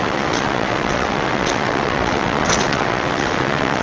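Footsteps crunching on a gravel trail, about two steps a second, over a steady rushing background noise.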